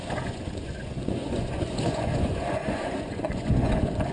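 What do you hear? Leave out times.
Wind buffeting the microphone over the rush of water along a sailboat's hull as it sails through chop, with a few light knocks.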